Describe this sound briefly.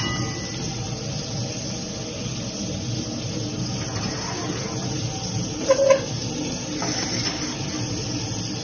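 Pieces of octopus sizzling steadily in hot oil in a frying pan, with a few sharp clicks of a utensil against the pan.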